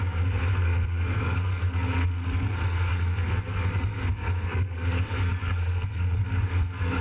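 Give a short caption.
Jet boat running at speed over choppy lake water: a steady engine and water-jet drone mixed with rushing wind and water noise on the exposed bow microphone.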